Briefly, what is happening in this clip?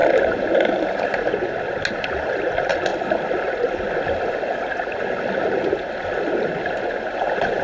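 Underwater sound in a swimming pool during an underwater hockey game.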